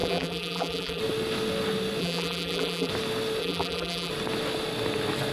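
A steady faint hum on one pitch, with a quick cluster of sharp clicks and knocks in the first second and one more faint click a few seconds later.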